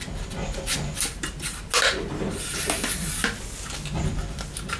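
Camera accessories being handled: scattered small clicks and rustling, with the sharpest click about two seconds in and another near three and a half seconds.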